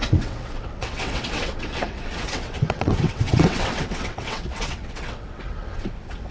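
Scattered light taps and clicks, with one sharper knock about two and a half seconds in.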